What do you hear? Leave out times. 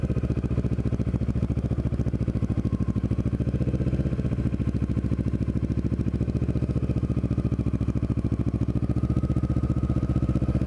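Kawasaki Ninja 650R's parallel-twin engine running steadily as the motorcycle rides along slowly, with only small changes in pitch.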